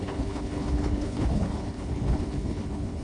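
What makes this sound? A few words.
thunder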